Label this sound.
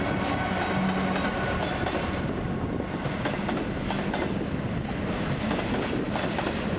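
freight train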